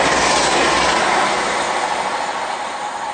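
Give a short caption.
An Avanti West Coast Class 390 Pendolino electric train passing close at speed.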